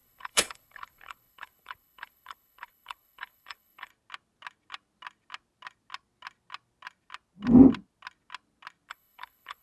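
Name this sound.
clock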